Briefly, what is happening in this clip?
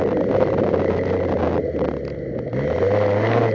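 Onboard sound of a wreck-race car's engine running hard over a muddy dirt track, with many short clicks of stones and mud hitting the car.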